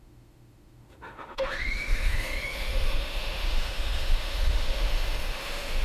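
A motor spins up with a short rising whine about one and a half seconds in, then runs loud and steady with a noisy, rasping character.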